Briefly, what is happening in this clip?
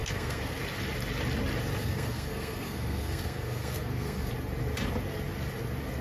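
Spaghetti cooking in its sauce in a frying pan, stirred and tossed with nylon-tipped tongs that click against the pan a handful of times, over a steady low hum.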